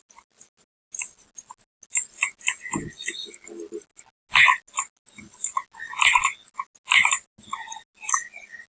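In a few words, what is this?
computer mouse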